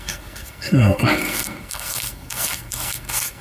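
Paintbrush bristles stroking paint onto wooden trim: several short, scratchy brush strokes in the second half.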